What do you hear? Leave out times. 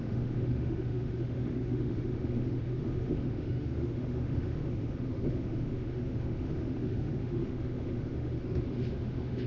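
Combine harvester running steadily while cutting corn, heard from inside the cab: a constant low hum from the engine and threshing machinery.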